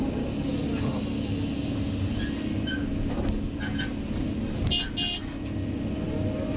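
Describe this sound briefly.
Kobelco excavator's diesel engine and hydraulics running steadily under working load, heard from inside the operator's cab.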